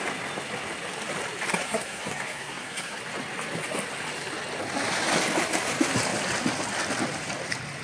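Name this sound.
swimming splash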